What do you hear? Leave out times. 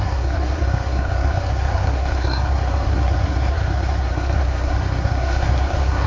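Steady engine hum of motor vehicles in a bicycle race convoy.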